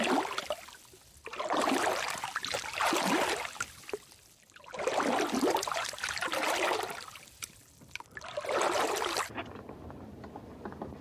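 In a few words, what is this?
water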